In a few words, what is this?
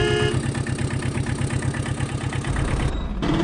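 vehicle engine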